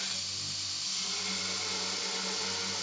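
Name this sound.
grinder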